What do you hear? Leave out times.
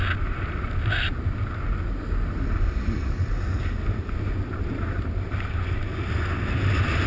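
Snowboard sliding over snow, a steady hiss that swells and fades through the turns, with wind rumbling on the microphone.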